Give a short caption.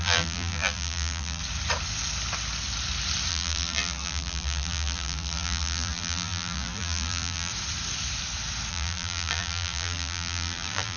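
Green beans and mushrooms sizzling in a cast-iron skillet over a wood fire as they are stirred with a metal slotted spoon. A steady hiss.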